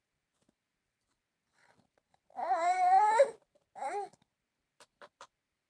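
A toddler babbling: one long wavering, pitch-sliding utterance about two and a half seconds in, then a short one right after.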